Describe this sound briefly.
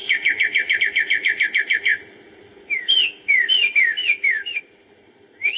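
A songbird singing in repeated phrases.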